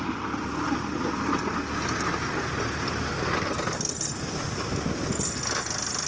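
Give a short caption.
Motor grader's diesel engine running steadily while the machine grades, with soil and gravel scraping under its blade.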